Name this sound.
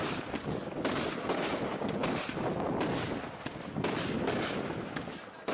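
fireworks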